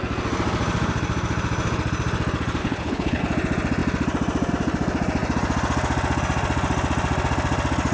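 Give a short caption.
Gas engine of a Woodland Mills HM126 portable band sawmill running at a low, steady speed.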